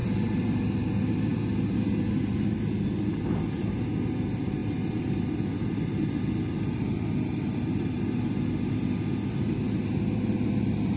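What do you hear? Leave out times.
Hitachi hydraulic excavator's diesel engine running loud and steady while the machine works brush and tracks over the muddy ground.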